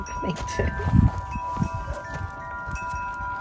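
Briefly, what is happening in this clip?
A large cluster of metal tube wind chimes ringing together, many steady tones sounding and overlapping at once.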